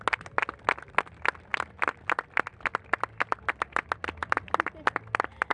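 A small group of people clapping, the separate hand claps quick and uneven, several a second, keeping on steadily throughout.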